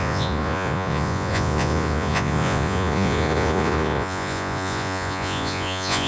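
E-bike ride on a trail: a low steady hum that drops away about four seconds in, a few sharp clicks, and faint chirps near the end.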